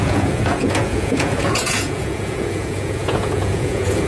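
Metal spatula scraping and tapping on a flat metal griddle while dosas are spread and cooked, a few sharp clicks and a short scrape in the first two seconds, over a steady low hum.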